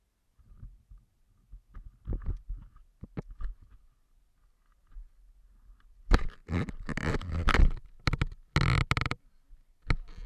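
Handling noise on a small action camera's microphone: fabric rubbing and bumps as the camera is moved about and covered. It starts quietly about a second in and turns loud and rough about six seconds in.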